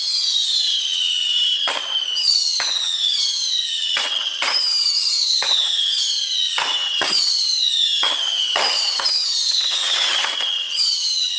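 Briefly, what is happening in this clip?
Whistling aerial repeater firework going off: a constant stream of overlapping high-pitched whistles, each falling in pitch, with many sharp pops and cracks between them.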